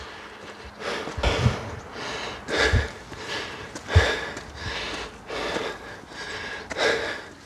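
A man breathing hard and fast as he climbs a long flight of stairs, a breath about every second, with a few dull footfalls.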